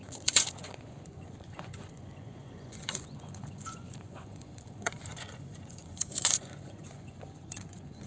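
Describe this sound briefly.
Dry branches being snapped by hand for firewood: a series of sharp cracks at irregular intervals, some in quick clusters, with quiet gaps between.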